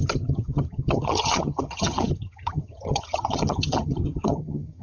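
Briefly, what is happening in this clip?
Seawater sloshing and splashing, irregular and choppy, around a hand holding a small school shark in the water as it is released.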